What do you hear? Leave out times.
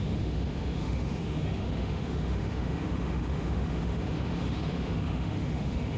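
Steady outdoor rumble with people's voices talking in the background.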